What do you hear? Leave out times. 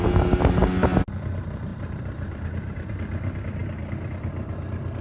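Small motorboat's engine running steadily under way.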